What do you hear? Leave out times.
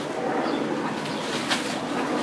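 Low bird calls going on throughout.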